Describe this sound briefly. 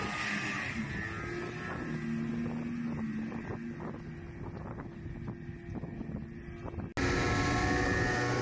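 Snowmobile engine held at high revs while the sled skims across open water.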